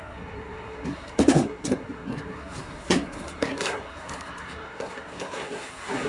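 Knocks and clatter of hollow sign letters and boxes being handled and set down, loudest about a second in, with further knocks near one and a half and two and a half seconds in.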